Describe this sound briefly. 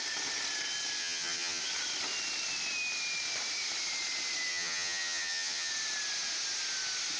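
Firework castle tower burning: a loud, continuous hiss of fountains and spinning fire wheels, with several whistles that slide slowly down in pitch.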